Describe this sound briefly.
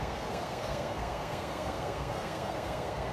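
Electric passenger train passing through a station at speed.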